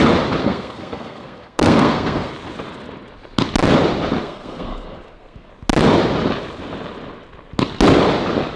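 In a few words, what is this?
firework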